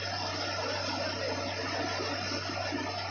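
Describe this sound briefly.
Borewell drilling rig running steadily under a constant low hum, with a continuous rush of water and rock cuttings spraying out of the bore hole.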